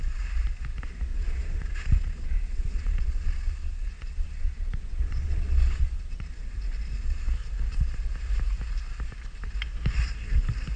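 Wind buffeting the microphone of a camera moving fast down a snow slope, a steady low rumble with scattered small knocks.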